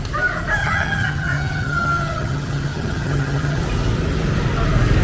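A rooster crows once, a call of about two seconds ending in a long drawn-out note, over a steady low rumble of street background.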